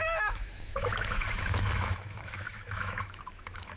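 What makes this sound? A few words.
ocean wave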